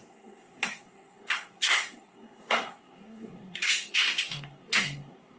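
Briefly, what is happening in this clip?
A dozen or so sharp plastic clicks and taps at uneven intervals as a 3D-printed face-shield headband is handled.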